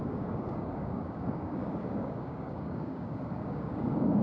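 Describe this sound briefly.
Jet noise of a Boeing 767-400ER's twin General Electric CF6-80C2 turbofans at takeoff power as the airliner climbs out.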